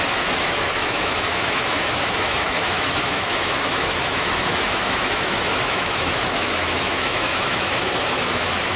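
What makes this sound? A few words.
hiss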